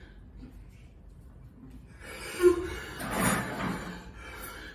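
A man crying out in pain in hard, strained breaths, with a short voiced cry. It starts about two seconds in and lasts about two seconds, as a clothespin pinches the skin of his chest.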